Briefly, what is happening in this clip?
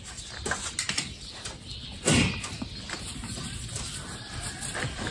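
Golden retriever puppies moving about on hay and dirt: faint rustling and pattering.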